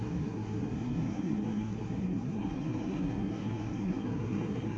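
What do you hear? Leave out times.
Cockpit noise of an A-10 Thunderbolt II's two General Electric TF34 turbofan engines at takeoff power, a steady loud rumble with a constant whine as the jet rolls, lifts off and banks into a climb.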